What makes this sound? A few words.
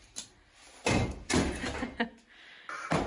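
sledgehammer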